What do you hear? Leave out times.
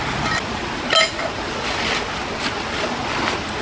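Steady rush of a shallow rocky stream.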